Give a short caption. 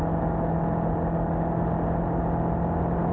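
Sport motorcycle's engine running at a steady cruise, its pitch holding nearly even and creeping slowly upward, with steady wind rush from riding.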